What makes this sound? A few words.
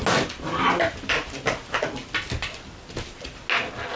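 dog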